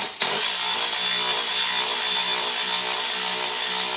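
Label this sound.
cordless ratchet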